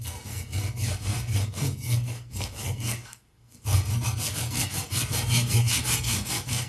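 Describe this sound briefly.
Small hand saw sawing through a hammer's wooden handle at the head, in quick, even back-and-forth strokes, with a short pause before it resumes.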